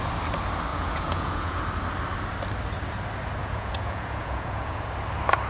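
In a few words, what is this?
ambient noise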